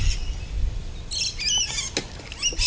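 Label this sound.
bird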